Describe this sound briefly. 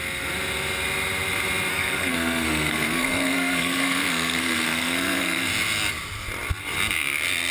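Motocross bike engine pulling away from the starting gate.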